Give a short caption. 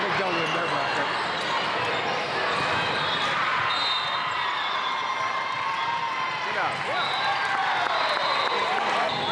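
The din of a large tournament hall full of volleyball courts: many players and spectators shouting and talking at once. Through it come repeated slaps and thuds of volleyballs on hands and the hardwood floor, and short high squeaks from shoes.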